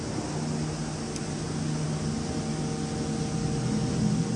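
A steady low mechanical hum with a few held tones, over a constant high hiss.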